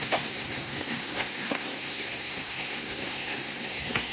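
Steady rush of flowing water, with a few faint clicks.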